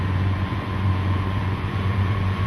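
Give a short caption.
The flathead-six inboard engine of a 1939 Gar Wood runabout running at cruising speed, a steady low drone whose pitch shifts slightly now and then, over the rush of the hull through the water.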